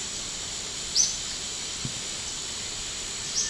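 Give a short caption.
Forest ambience: a steady high insect drone.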